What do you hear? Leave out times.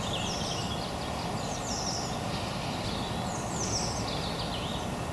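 Small birds chirping, a busy run of short falling notes, over a faint steady low rumble.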